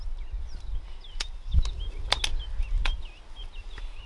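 Wind rumbling on the microphone, with small birds chirping faintly throughout and a handful of sharp clicks, two of them close together in the middle.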